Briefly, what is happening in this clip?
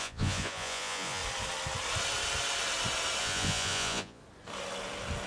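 Cordless drill-driver running as it drives a screw through rolled denim into a wooden stick.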